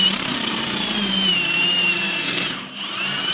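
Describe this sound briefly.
Milwaukee drill turning a quarter-inch masonry bit into hard porcelain tile, its motor whine wavering in pitch as it bogs under the load.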